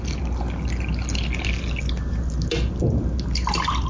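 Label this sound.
pouring water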